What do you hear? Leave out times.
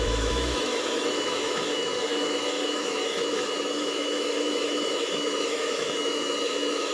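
Electric hand mixer running steadily.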